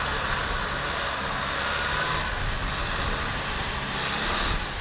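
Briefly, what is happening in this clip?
Kubota M6040SU tractor's four-cylinder diesel engine running under load as it drives a rear rotary tiller through wet mud, its pitch rising and falling with the load, over the churning of the tiller.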